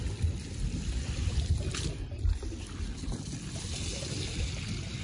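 Water trickling and splashing off a wet dol bag net as it is hauled by hand over the side of a fishing boat, with a few light knocks. A low wind rumble on the microphone runs under it.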